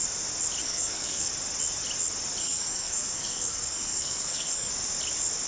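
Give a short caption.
Late-summer chorus of insects.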